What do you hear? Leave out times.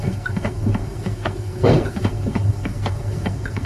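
Chicken adobo simmering in a lidded frying pan: irregular small pops and ticks from the bubbling sauce.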